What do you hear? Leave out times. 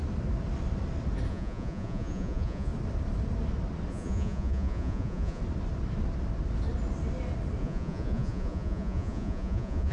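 A steady low rumble of hall noise with a faint steady hum.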